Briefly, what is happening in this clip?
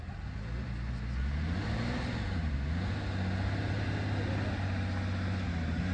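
Lamborghini Countach V12 engine running at low revs.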